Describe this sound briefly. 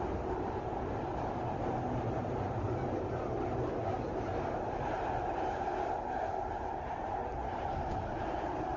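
Underground train running, heard from inside the carriage: a loud, steady rumble and roar of wheels on rails that holds level throughout.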